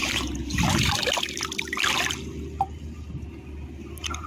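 Shallow river water splashing and trickling as someone wades through it, loudest about a second in, then settling to quieter sloshing.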